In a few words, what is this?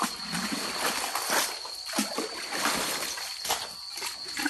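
hoe digging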